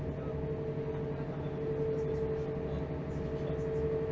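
Mercedes-Benz O405 city bus heard from inside the passenger cabin: the diesel engine runs steadily with a low drone, and a constant high-pitched whine sits over it.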